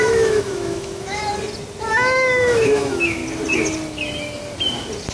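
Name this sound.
cat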